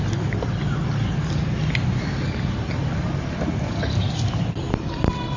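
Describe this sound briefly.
Outdoor village ambience.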